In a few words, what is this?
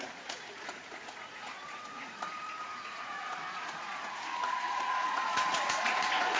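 crowd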